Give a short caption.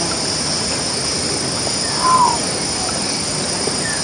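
Tropical rainforest insect chorus: a steady, high-pitched buzzing.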